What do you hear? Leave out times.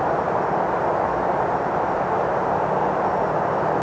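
Steady outdoor background rumble, an even noise that holds at the same level with no distinct events.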